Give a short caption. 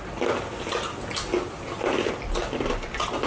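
Brittle dalgona (Korean honeycomb sugar candy) being bitten and chewed by two children: a string of sharp, irregular crunches.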